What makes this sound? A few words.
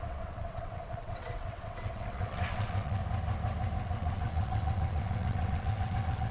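diesel locomotive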